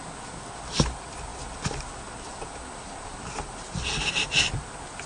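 Small clicks and knocks of a circuit-board camera module being handled and pushed onto pin-header connectors: a sharp click about a second in, a lighter one shortly after, and a cluster of small clicks with a brief scrape about four seconds in, over a steady hiss. A rapid, evenly pulsing buzz starts right at the end.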